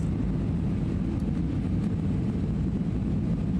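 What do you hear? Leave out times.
Steady, loud cabin noise of an airliner descending to land, engines and rushing air heard from inside the cabin.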